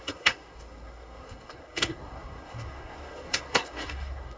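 A few sharp clinks of metal kitchen utensils against cookware, scattered and irregular, the loudest about half a second in, over a faint low hum.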